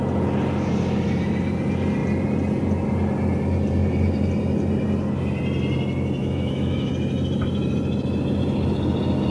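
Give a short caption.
Fairey Rotodyne's Napier turboprop engine starting: a steady low drone under a turbine whine that climbs slowly in pitch as the engine spools up.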